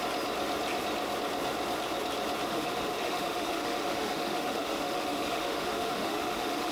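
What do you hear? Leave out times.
Steady mechanical hum with a faint held tone, unchanging.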